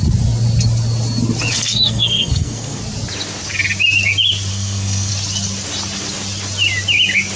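Cinnamon-chested bee-eater giving short twittering calls, one burst about three and a half seconds in and another near the end, over a steady low hum. A few chirps and clicks come earlier.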